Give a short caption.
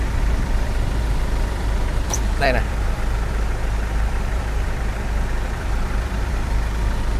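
Vinamotor light truck's Hyundai engine idling steadily, with a low, even rumble heard from inside the cab.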